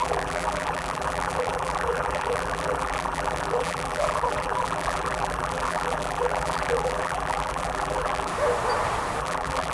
Unnamed Road, Antigonos, Ελλάδα - Corn Fields
Record by: Alexandros Hadjitimotheou
Αποκεντρωμένη Διοίκηση Ηπείρου - Δυτικής Μακεδονίας, Ελλάς, 8 August, ~03:00